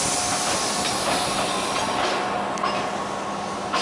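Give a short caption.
Tobu 8000 series electric train running past on the station tracks: wheels clacking over rail joints under a steady rumble.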